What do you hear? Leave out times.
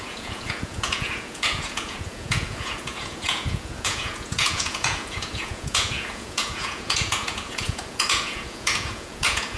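A utensil stirring a mayonnaise and chopped-pickle sauce in a bowl, clicking lightly and irregularly against the bowl.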